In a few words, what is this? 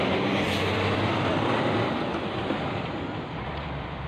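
vehicle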